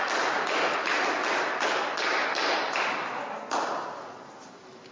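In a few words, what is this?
applause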